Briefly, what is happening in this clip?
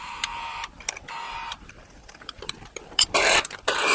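Milling machine's keyed drill chuck being changed: light metal clicks and taps as the bit is swapped and the chuck tightened.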